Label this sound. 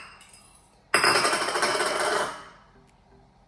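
fork and bowl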